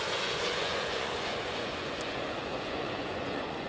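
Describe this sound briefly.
Qantas Airbus A330-300 passing low overhead on landing approach.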